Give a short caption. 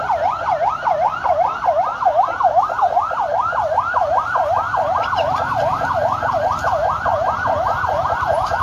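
Ambulance siren in a rapid yelp.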